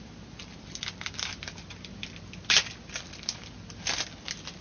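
Foil wrapper of a Dragon Ball Z trading card booster pack crinkling as it is handled and torn open, in a series of short crinkles. The loudest come nearly three seconds in and again about four seconds in.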